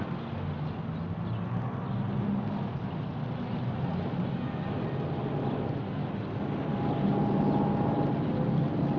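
Steady low rumble of motor traffic, with a faint steady whine coming in about six and a half seconds in as it grows slightly louder.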